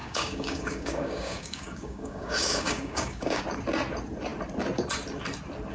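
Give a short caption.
Close-miked chewing of a mouthful of rice and buffalo meat, with many short mouth clicks scattered irregularly throughout.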